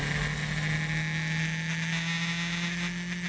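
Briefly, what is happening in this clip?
Motorcycle engine heard from the bike itself, its note climbing and dropping back several times as the rider works the throttle and gears through the bends, with wind rushing over the microphone.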